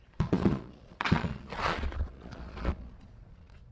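A mini bike's rear fender thunking and clattering as it is worked loose and pulled off: about five knocks in the first three seconds, then quieter handling noise.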